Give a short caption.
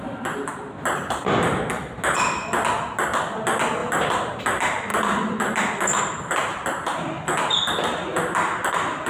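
Table tennis multiball drill: balls are fed one after another and struck back, with rapid hits of ball on bat and bounces on the table. These make a fast, steady run of sharp clicks, some with a short high ping.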